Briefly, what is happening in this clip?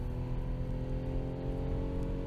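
Mercedes-AMG GLC43's twin-turbo V6 at full throttle down a drag strip.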